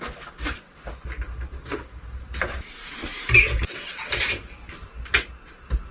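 Scattered clicks, knocks and rustles of hands handling a Creality Ender 3 S1 Pro 3D printer and a plastic filament spool. The loudest knock comes about three seconds in, as the spool is fitted onto the printer's top-mounted spool holder.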